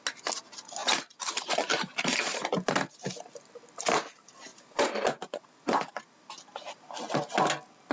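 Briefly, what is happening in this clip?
Hands unpacking a 2012-13 Upper Deck The Cup hockey card box: plastic wrap crinkling and tearing, with clicks and scrapes as the cardboard box and the metal card tin are handled and opened. It comes as a string of short rustles and sharp clicks.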